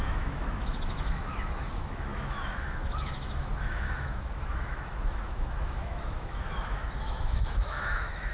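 Crows cawing repeatedly, a harsh call every half second or so in short runs, over a low rumble of wind on the microphone. The sound fades out near the end.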